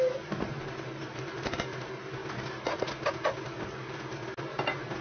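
Serving spoon knocking and scraping against a saucepan and a plate as cooked rice is dished out: a handful of separate clinks, some ringing briefly, over a low steady hum.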